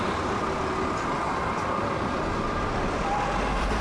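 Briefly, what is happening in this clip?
Tram running on its rails with a steady rolling rumble.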